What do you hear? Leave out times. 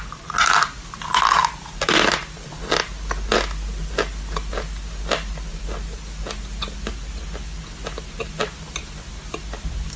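Person biting into and chewing a lump of white chalk.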